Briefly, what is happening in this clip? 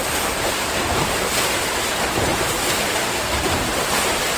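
Steady rush and churn of river water pouring out of a turning Archimedes-screw hydroelectric turbine into the tailrace, with a faint splash repeating at an even beat as the screw turns.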